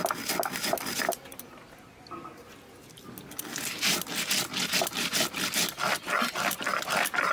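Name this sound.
grinding stone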